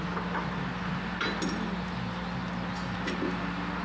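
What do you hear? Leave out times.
Diesel engine of a Liebherr LTM 1500 mobile crane running steadily with an even hum. A few sharp metallic clinks sound over it.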